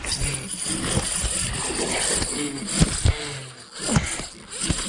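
Wind buffeting an action camera's microphone in a loud steady rush, with several sharp knocks as a hand bumps the camera.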